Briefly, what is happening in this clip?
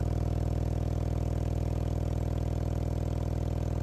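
A pair of Sundown Audio U-6.5 6.5-inch subwoofers, out of any enclosure, playing a steady low bass tone at long cone excursion: a deep hum with a stack of overtones.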